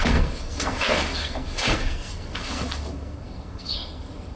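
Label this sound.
footsteps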